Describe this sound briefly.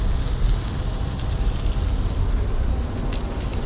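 Butter sizzling in a nonstick frying pan where a sheepshead omelet and small pieces of sheepshead are frying: a steady sizzle with faint scattered crackles.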